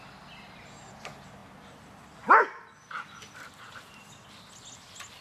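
Airedale terrier giving one short, sharp bark about two and a half seconds in, sweeping quickly up in pitch.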